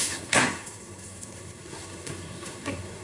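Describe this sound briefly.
Stuffed paneer paratha flipped over on a hot tawa.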